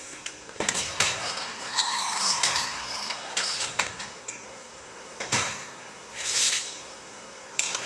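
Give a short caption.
Glass bottles clinking against each other and against steel as they are handled and labeled on a bottling line, with irregular clicks and knocks. Three short hissing bursts come and go, and two sharp knocks stand out.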